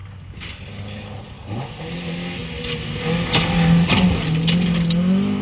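BMW E30 rally car's engine approaching at full revs and passing close by on loose gravel, its note climbing about one and a half seconds in and loudest about three and a half seconds in. A few sharp cracks mark the pass.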